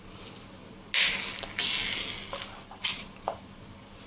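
A sharp click about a second in, then rustling and two lighter clicks, from handling the stick magazine of an Umarex Beretta M9A3 CO2 air pistol while it is loaded with steel BBs.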